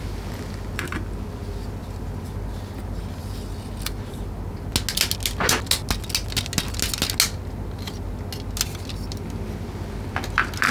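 Plastic parts of a Real Grade Hi-Nu Gundam model kit clicking and snapping as they are handled and fitted onto the figure, with a dense run of sharp clicks in the middle and a few single clicks elsewhere, over a steady low hum.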